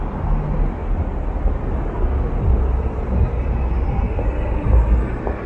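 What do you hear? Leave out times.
City street traffic: cars driving past close by.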